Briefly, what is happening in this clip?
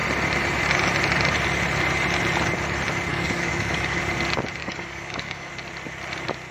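Small motorcycle engine running steadily on the move, under loud rushing wind and road noise.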